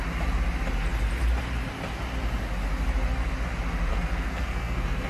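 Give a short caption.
DRC1000 diesel railcar set rolling slowly past, its diesel engines rumbling low and growing louder as the cars come alongside.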